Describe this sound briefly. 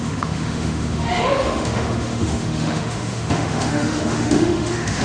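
Hoofbeats of several ponies walking on the sand footing of a covered riding arena.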